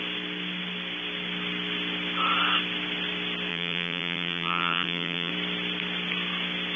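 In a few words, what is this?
barn owl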